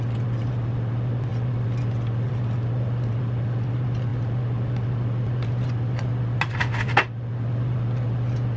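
A steady low hum, like a running kitchen appliance, that stops about eight and a half seconds in, with a short burst of clinks and rattles about six and a half seconds in.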